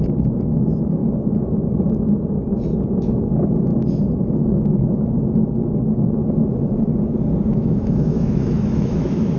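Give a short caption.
Steady wind and road rumble on the microphone of a bike-mounted camera riding along at speed.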